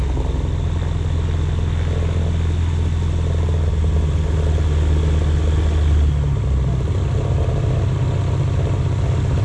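Rans S6 light aircraft's engine and propeller running at low taxi power, a loud, steady low drone. About two-thirds of the way through, the deepest part of the drone drops away and the sound turns more ragged.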